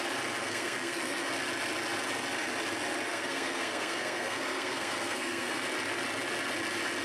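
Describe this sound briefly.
Harsh noise from a large chain of effects pedals: a dense, steady wall of distorted noise that barely changes in loudness.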